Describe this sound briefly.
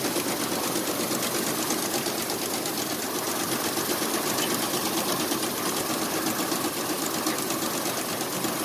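Combine harvester running steadily while cutting rice paddy, heard from on the machine.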